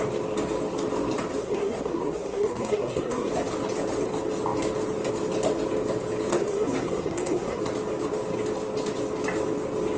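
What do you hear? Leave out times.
Saint Bernard licking ice cream from a small hand-held cup: faint, irregular wet lapping and smacking clicks over a steady background hum.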